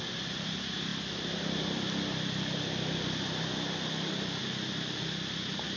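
Steady outdoor ambience: an even, high-pitched drone over a low, steady engine-like hum, with no distinct calls or knocks.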